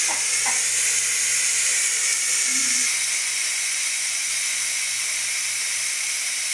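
Ninja Foodi pressure cooker's release valve venting steam in a steady loud hiss as the pressure is let off after cooking. It cuts off abruptly near the end.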